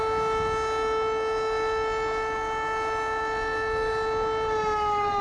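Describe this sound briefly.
Volunteer fire station's alarm siren sounding to call out the crew for an emergency turnout.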